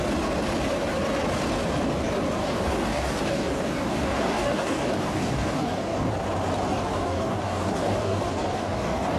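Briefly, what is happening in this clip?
Long freight train of autorack cars rolling past close by.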